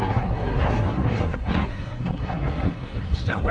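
Gusty wind buffeting a handheld action camera's microphone, a dense steady rumble. A man's voice starts near the end.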